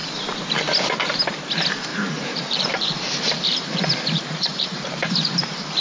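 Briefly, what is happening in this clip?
Small birds chirping repeatedly in short, high calls, with scattered faint clicks and taps.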